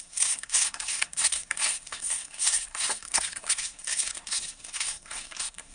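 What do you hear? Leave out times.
Sunflower seeds being rubbed by hand out of a wedge of a dried sunflower head: a rapid, irregular dry crackling as the seeds snap loose and drop into a bowl of seeds.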